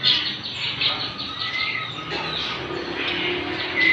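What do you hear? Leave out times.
Many caged songbirds chirping and calling at once, short chirps overlapping each other.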